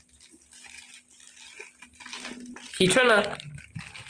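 A mostly quiet room with a faint steady low hum and small faint handling noises, then a short burst of a person's voice about three seconds in.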